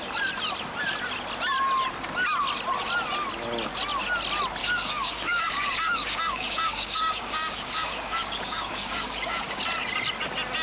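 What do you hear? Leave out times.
A flock of waterbirds calling.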